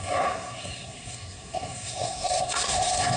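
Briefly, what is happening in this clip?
A dove cooing in the background.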